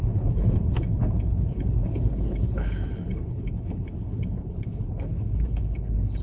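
Vehicle engine and road noise picked up inside the cab by the dashcam: a steady low rumble with scattered small clicks and knocks and a brief high tone about two and a half seconds in, easing slightly as the vehicle slows.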